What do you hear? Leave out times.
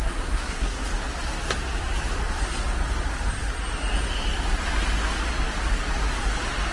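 City street traffic noise: cars going by over a steady low rumble.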